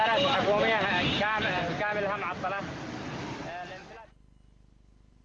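A man talking in Arabic over street and traffic noise, all fading out about three and a half seconds in.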